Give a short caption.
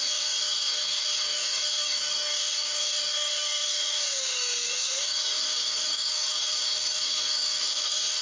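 Electric drill running at speed, drilling holes in a car's rear spoiler for nutserts.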